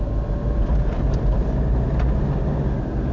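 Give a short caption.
Low, steady rumble of engine and tyre noise inside the cabin of a lifted Toyota Fortuner driving over a broken road, with a few faint knocks from the bumps.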